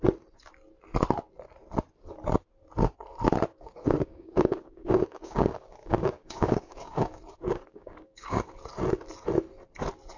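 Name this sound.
ice chewing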